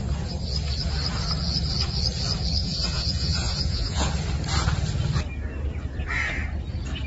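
Rural field ambience: an insect trills in rapid pulses for a few seconds over a low rumble of wind on the microphone, and a bird calls briefly near the end.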